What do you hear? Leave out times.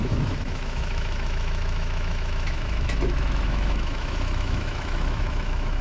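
Off-road jeep's engine running steadily as it drives along a rough track.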